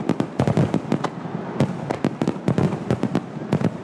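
A barrage of aerial firework shells bursting: many sharp bangs in quick, irregular succession.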